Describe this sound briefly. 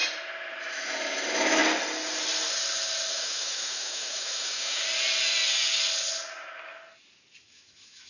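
Wood lathe spinning a holly-and-epoxy bowl blank while a gouge cuts a recess into its face, scraping in uneven surges.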